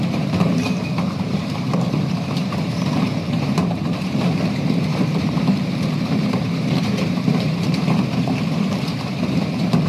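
Heavy hailstorm: a steady low roar of hail pelting the ground and a car, with a few sharp hits from single hailstones.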